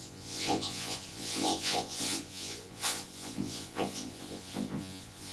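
Cloth wiping marker writing off a whiteboard: faint, irregular rubbing strokes.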